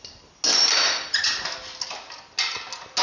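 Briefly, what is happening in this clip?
Steel C-clamps being worked loose and taken off a steel tube clamped to a sheet-metal bumper apron: a few small clicks.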